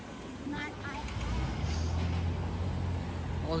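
Street traffic with a vehicle engine running close by: a low steady hum sets in about two seconds in over the general street noise.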